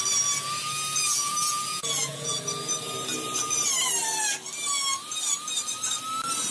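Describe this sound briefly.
Electric angle grinder carving into a wood stump, its motor whine wavering in pitch as it bites.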